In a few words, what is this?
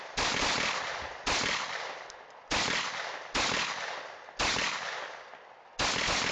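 pistol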